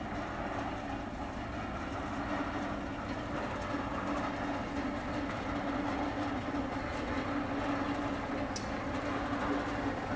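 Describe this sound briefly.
DoALL C-4 horizontal metal-cutting band saw running, its blade cutting down through square metal tubing held in the vise: a steady machine noise that grows slightly louder as the cut goes on.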